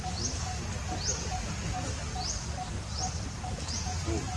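An animal giving a string of short, high-pitched chirps, each rising in pitch, repeating several times over a low rumble.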